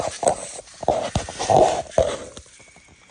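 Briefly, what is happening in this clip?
Asian water monitors scrabbling and clambering over branches and each other: an irregular run of claw scrapes and knocks on wood.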